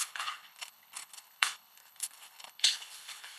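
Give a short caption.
Items being handled on a tabletop: irregular sharp taps and clicks with a few short rustles.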